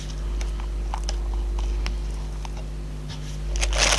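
Plastic piping bag crinkling as thick whipped soy wax is scraped into it with a silicone spatula, with a brief rustle about three and a half seconds in. The rest is faint soft clicks and squelches over a low steady hum.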